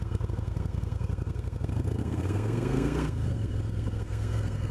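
Yamaha BT1100 Bulldog's air-cooled V-twin running through IXIL aftermarket silencers at low speed, with an uneven, pulsing throb. About two seconds in the revs rise under throttle, then drop abruptly just after three seconds and settle back to a steady run. The exhaust is loud enough that it helps surrounding traffic hear the bike coming.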